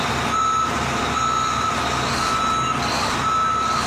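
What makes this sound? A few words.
reversing alarm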